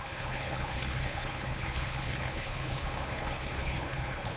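Heavy construction machinery at a pipe-ramming site running steadily, a low engine-like hum under a constant wash of mechanical noise.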